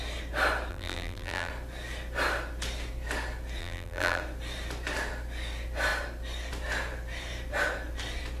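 A woman breathing hard through repeated kettlebell squats. A strong, sharp exhale comes about every two seconds with quieter breaths between them, over a steady low hum.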